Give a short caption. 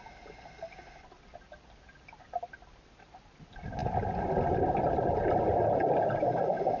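Scuba regulator breathing heard underwater.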